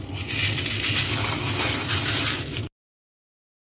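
Washed, drained rice grains poured from a plastic colander into a pot of water, a steady hiss of grains sliding and pattering in. It cuts off suddenly about three seconds in, and dead silence follows.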